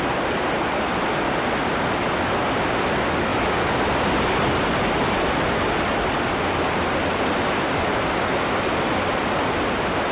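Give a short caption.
Floodwater rushing steadily, a loud, even roar of water.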